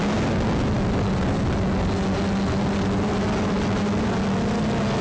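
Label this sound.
engine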